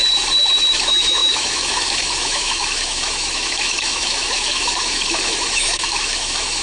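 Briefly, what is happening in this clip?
Running water trickling steadily.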